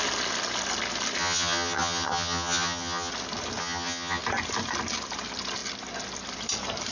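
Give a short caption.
Salted fish, onions and peppers sizzling in a metal pan while a wooden spoon stirs them.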